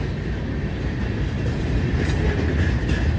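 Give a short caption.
BNSF freight train passing close by.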